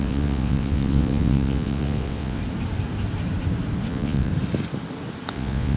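A steady high-pitched insect trill, typical of crickets, over a low background rumble. A short click sounds at the start, and near the end a single sharp click of a putter striking a golf ball.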